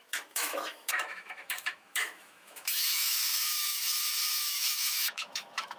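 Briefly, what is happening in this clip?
Scattered metal clicks and knocks as the foot peg is handled and taken off.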